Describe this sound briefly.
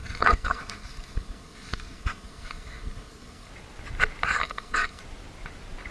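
Handling noise from an action camera being moved about.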